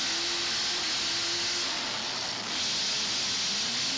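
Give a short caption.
Several demolition derby pickup trucks' engines revving and running hard at once, their pitches rising and falling and overlapping, very loud throughout.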